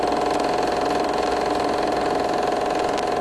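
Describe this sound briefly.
Old film projector running: a steady mechanical whirr with a hum and scattered clicks.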